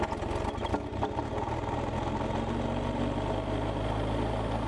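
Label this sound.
aircraft engine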